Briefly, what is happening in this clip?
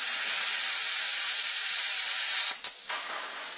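Plasma cutter cutting 1/8-inch steel plate.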